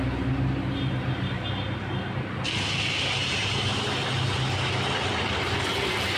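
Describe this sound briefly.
Tel pitha batter poured from a ladle into hot oil in a kadai.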